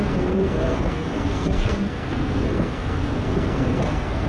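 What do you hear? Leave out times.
Los Angeles Metro Red Line subway train pulling into an underground station: a loud rumble.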